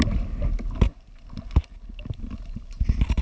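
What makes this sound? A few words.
underwater water noise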